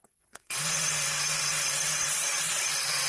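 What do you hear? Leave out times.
Angle grinder with a wire brush running at full speed against steel, scrubbing forge scale off a forged knife blade.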